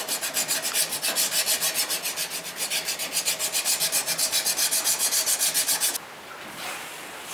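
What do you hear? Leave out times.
Steel sabre blade being rubbed by hand with an abrasive in quick back-and-forth strokes.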